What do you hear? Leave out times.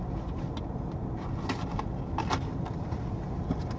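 Steady low rumble inside a parked car, with a few sharp clicks.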